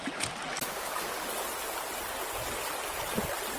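Water of a small, fast river rushing over a shallow riffle: a steady hiss-like flow, with a couple of faint knocks.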